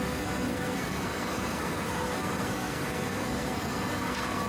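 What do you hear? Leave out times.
Hydraulic horizontal baler running.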